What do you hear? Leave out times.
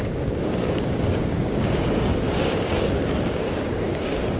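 Wind rushing over a helmet camera's microphone as the skier descends through deep powder snow: a steady low rush with no break.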